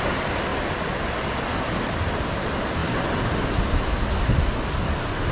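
Small surf washing onto a flat sandy beach at low tide, a steady hiss of waves. Low rumbling on the microphone rises a little past the middle.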